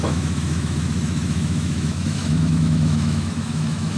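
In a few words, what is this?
truck engine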